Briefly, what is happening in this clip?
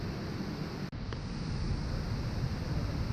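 Steady rushing of a waterfall running high after heavy rain.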